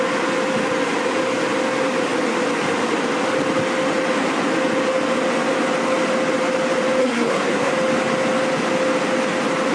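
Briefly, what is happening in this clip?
Automatic car wash air dryer blowers running, a loud, even rush of air with a steady hum.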